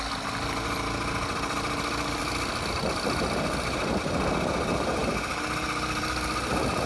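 80cc gas engine of a motorized bike running steadily while riding, its even tone breaking up into rougher noise for a couple of seconds in the middle.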